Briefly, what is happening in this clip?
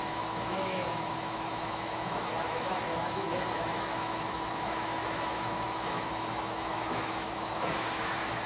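Drum-type canister vacuum cleaner running steadily: a constant rushing noise with a steady hum through the hose.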